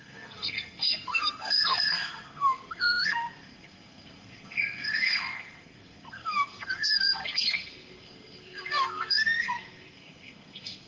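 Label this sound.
oriole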